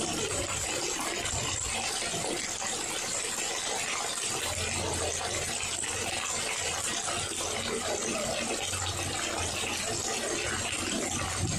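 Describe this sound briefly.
Eggplant pieces deep-frying in hot oil on high flame: a steady bubbling sizzle with fine crackles as the pieces cook down and shrink.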